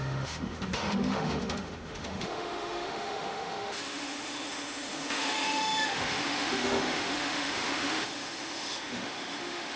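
Timber being sawn, heard in several stretches that change abruptly, the loudest in the middle, with a quick run of knocks near the start.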